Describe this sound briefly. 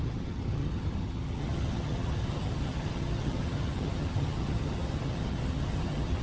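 Steady rush of churning, foaming water below a concrete dam wall.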